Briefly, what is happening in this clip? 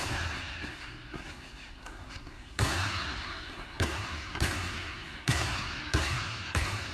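Basketball being dribbled on a wooden gym floor: sharp bounces with a short echo after each.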